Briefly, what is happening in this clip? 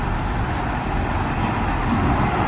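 Street traffic.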